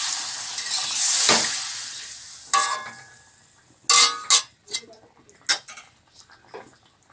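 Water poured into hot oil in a kadai of cauliflower sizzles and then dies away over about three and a half seconds as the water takes up the heat. Then come several sharp metal clinks against the pan, the loudest about four seconds in.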